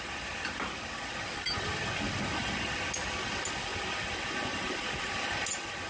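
Light metal clicks and taps as a flat metal piece is fitted into a homemade hinge-bending jig clamped in a bench vise: about five sharp ticks, the loudest near the end, over a faint steady hum.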